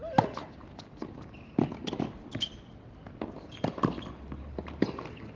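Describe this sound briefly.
Tennis rally.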